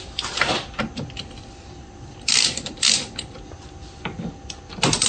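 Hand ratchet wrench clicking in a few short bursts as it is swung back and forth on a nut at a car battery terminal.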